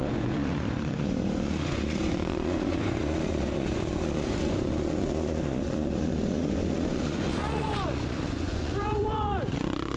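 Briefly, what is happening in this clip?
Dirt bike engine under riding load, its pitch rising and falling again and again with the throttle and gear changes.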